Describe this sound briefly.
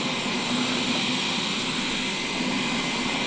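Wyze robot vacuum running on carpet: the steady whir of its suction fan and brushes.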